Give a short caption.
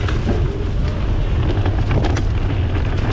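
Mountain bike riding over a stony trail covered in dry leaves: the tyres crunch over leaves and rocks and the bike rattles, over a steady low rumble of wind and vibration on the action camera.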